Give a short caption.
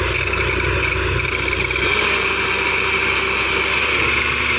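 Borewell drilling rig's engine running steadily, with sharp metal clanks from drill rods and tools being handled.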